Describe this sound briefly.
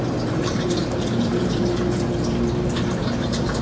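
Water dripping and trickling steadily inside a glass reptile terrarium, many small irregular drips over a constant low hum.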